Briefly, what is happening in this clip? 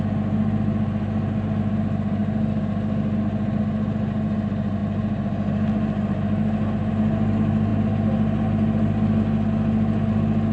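Jeep's engine running steadily while driving, heard from on board.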